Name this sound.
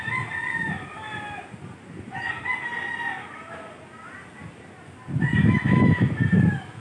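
rooster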